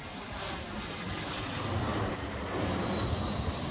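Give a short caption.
British Airways Airbus A320 jet airliner passing on landing.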